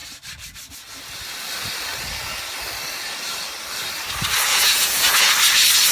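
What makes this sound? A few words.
wet sanding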